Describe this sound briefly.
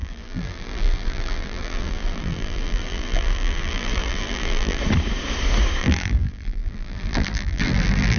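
Whitewater rapids rushing and splashing right around a kayak-mounted camera, with water hitting the microphone in low thuds.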